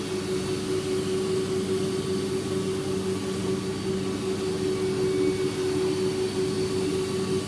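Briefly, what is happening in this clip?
Carpet extraction machine running steadily, its vacuum drawing through a stainless steel floor wand as it is passed over carpet: a continuous hum with a faint high whine above a rushing suction noise.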